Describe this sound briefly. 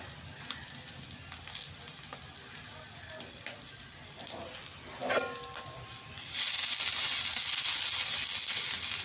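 Egg frying in oil on a flat griddle, sizzling steadily.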